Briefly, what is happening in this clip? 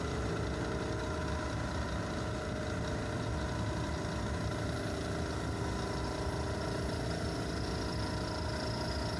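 Laboratory vacuum pump of a rotary evaporator running with a steady hum while the vacuum is slowly released.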